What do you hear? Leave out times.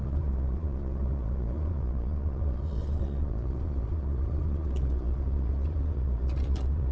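Semi-truck driving on a highway at steady speed: a constant low rumble of engine and road noise, with a few faint ticks.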